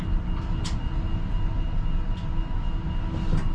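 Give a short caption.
Cab interior of a CAF Urbos 100 tram in motion.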